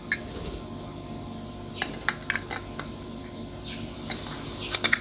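Small plastic clicks and taps as a circuit board is pushed and fitted back into its plastic power-supply case by hand, a few scattered knocks over a steady low hum.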